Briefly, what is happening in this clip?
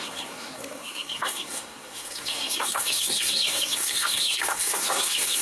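Bantam chickens.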